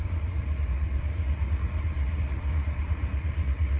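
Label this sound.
crossing bell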